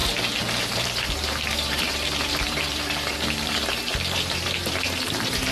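Chicken wings deep-frying in a steel wok of hot oil: a steady crackling sizzle of many small pops, the wings browned and almost cooked through. A spatula stirs and turns them in the oil now and then.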